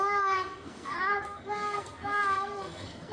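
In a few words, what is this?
child singing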